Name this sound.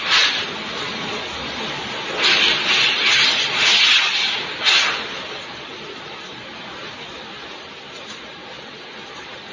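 wind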